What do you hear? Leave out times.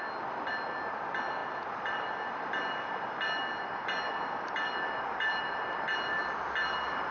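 GO Transit bi-level passenger coaches passing close by.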